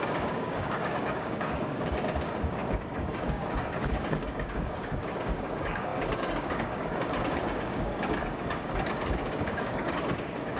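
Arrow Dynamics mine train coaster's train running along its tubular steel track: a steady rumble with a rapid, continuous clatter.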